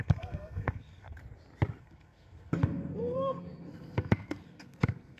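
Basketball being dribbled on an asphalt court: sharp thuds of the ball hitting the ground in an uneven rhythm.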